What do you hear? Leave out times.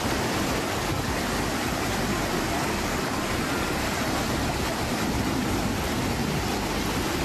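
Brown floodwater rushing and churning over rocks down a small stream swollen by heavy rain, a loud steady rush of water.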